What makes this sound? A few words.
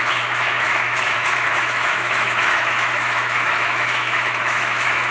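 applause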